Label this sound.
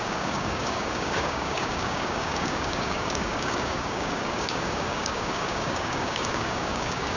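rain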